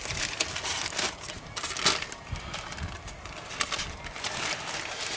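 Parchment paper crinkling and rustling as it is handled and pulled out from under a bacon-wrapped roll on a grill grate, with scattered irregular crackles.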